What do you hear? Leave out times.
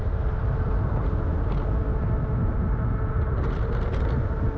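Wind rushing over the microphone of a camera riding along on a bicycle in the rain, with a steady whine that rises slowly in pitch throughout.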